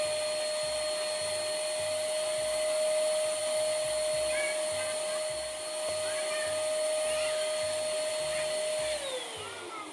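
Electric balloon pump running steadily, a constant motor whine over rushing air as it inflates a clear balloon. About eight and a half seconds in it is switched off and the whine falls in pitch as the motor spins down.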